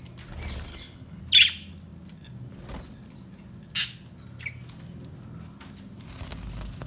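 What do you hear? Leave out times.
A flock of budgerigars chirping in short, irregular bursts.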